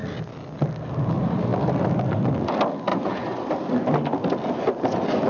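Skateboard wheels rolling on the concrete of an empty swimming pool: a steady rumble that grows louder about a second in, with a few sharp clicks and knocks through it.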